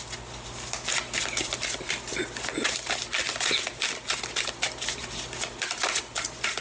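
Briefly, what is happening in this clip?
A tarot deck being shuffled by hand: a dense run of quick, irregular card clicks and flicks, over a low steady hum.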